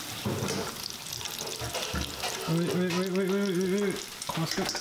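Hot oil sizzling and crackling in a steel kadai as batter-fried chicken feet are lifted out on a slotted spoon. A person's voice holds a wavering tone for over a second about three seconds in.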